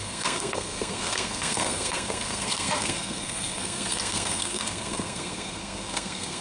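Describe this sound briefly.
A budgerigar chewing and tearing at the leaves of a houseplant. Quick crackling nibbles and small clicks come in scattered clusters.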